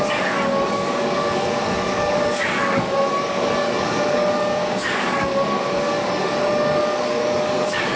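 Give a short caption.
Wet-extraction upholstery vacuum running steadily with a high whine, its nozzle drawn across a fabric car seat to suck up water together with the loosened dirt.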